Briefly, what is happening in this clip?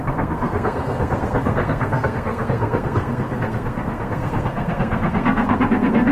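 Steam locomotive working a train.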